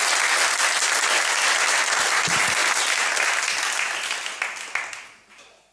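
Audience applauding in a hall, steady at first and then dying away near the end with a few last scattered claps.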